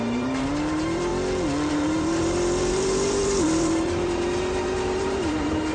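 McLaren 650S twin-turbo V8 through an Fi Exhaust valvetronic exhaust, accelerating hard. The engine note climbs and drops sharply at three quick upshifts, about two seconds apart.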